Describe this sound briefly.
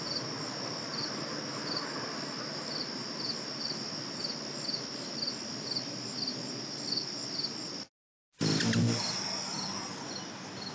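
Summer insects, crickets or katydids, chirping in a steady high trill with a regular pulsing beat.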